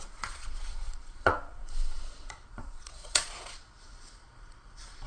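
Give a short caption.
Desk handling noises: scattered light knocks, clicks and rustles, a few at a time with short gaps between.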